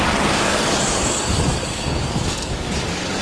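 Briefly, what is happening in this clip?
Mercedes-Benz GLB 200 d 4MATIC's four-cylinder diesel engine pulling the SUV along a dirt track, with tyre noise on loose dirt.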